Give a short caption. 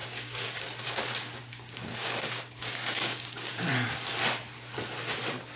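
Plastic packaging wrap crinkling and rustling in irregular handling bursts as the gaming chair's backrest is unwrapped.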